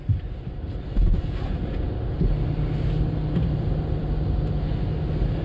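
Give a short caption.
Stationary car idling, heard from inside the cabin.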